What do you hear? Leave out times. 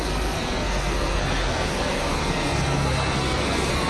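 City buses driving past and pulling in under a covered interchange.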